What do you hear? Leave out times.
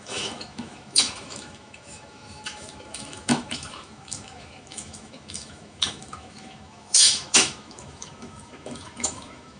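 Wet mouth sounds of eating rohu fish curry by hand: irregular sharp smacks and sucking noises while chewing and sucking a piece of fish off the bone.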